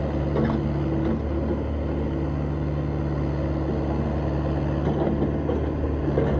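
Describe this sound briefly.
Cat 305 E2 mini excavator's diesel engine running at a steady pitch as the boom and bucket move.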